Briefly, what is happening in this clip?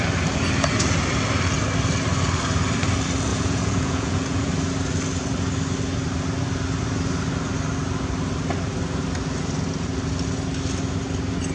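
Steady low mechanical hum and rumble, like a motor running, with a constant low tone and a few faint clicks.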